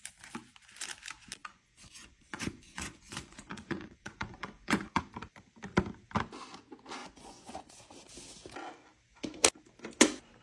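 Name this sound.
plastic bins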